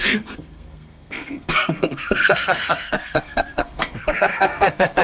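A man laughing in a run of quick, breathy bursts, about four or five a second, starting a little under two seconds in.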